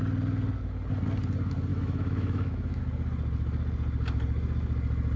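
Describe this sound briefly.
Yamaha Ténéré 700's parallel-twin engine through an Akrapovič exhaust, running at low, fairly steady revs with scattered clicks and clatter.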